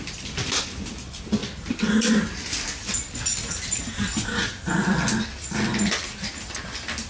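Puppies growling in play: several short, low growls about one and a half seconds in and again around four and a half and five and a half seconds in, with a few sharp clicks between them.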